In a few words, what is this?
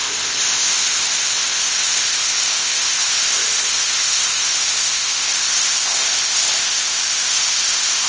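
spray gun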